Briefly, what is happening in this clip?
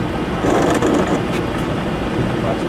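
Vertical milling machine running with a 3/8-inch end mill taking a light side cut to widen a slot.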